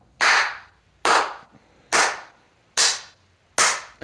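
One person clapping slowly with bare hands: five single claps, evenly spaced a little under a second apart.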